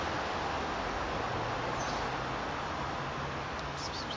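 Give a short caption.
Steady background traffic noise from surrounding streets, with faint small crunches of a cat chewing dry kibble.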